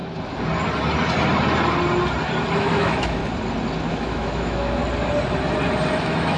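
Scania L94UB Wright Solar bus's diesel engine and running noise heard from inside the saloon. The engine gets louder about half a second in, and its note rises over the following seconds as the bus picks up speed.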